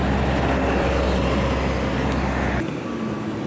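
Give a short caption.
Busy street traffic: cars and trucks driving past with engine drone and tyre noise, the sound changing abruptly several times.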